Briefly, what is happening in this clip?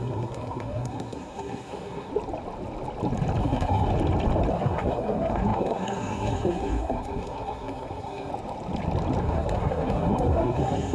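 Scuba breathing heard underwater through a camera housing.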